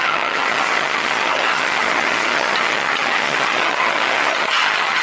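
Ice hockey rink sound during play: a steady hiss of skates on the ice, with faint clicks of sticks and puck and distant shouts.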